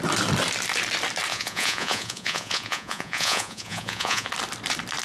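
Crinkly plastic blind-bag wrapper being crumpled and pulled open by hand: a dense, continuous run of sharp crackles that begins a moment in.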